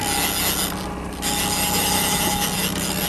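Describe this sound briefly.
Fishing reel being cranked steadily to bring in a hooked sockeye salmon, a continuous rasping, over the steady drone of the trolling boat's motor, with a thin whine that comes and goes.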